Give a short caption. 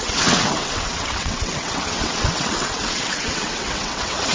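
Small lake waves washing and splashing against shoreline rocks. There is a steady wash of water.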